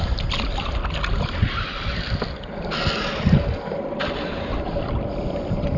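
Boat on the water, with wind buffeting the microphone and water washing, over a faint steady hum.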